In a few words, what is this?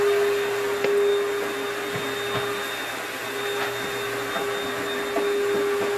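vacuum cleaner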